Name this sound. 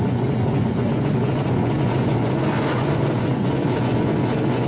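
motorcycle engine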